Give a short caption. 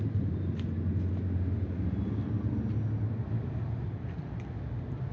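Steady low engine rumble with a wavering hum, with a few faint clicks over it.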